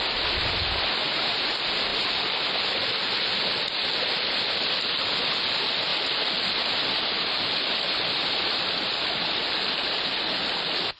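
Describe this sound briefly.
River running high and fast after heavy rain and snowmelt: a steady rush of water.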